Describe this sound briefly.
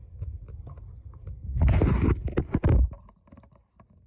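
Handling noise.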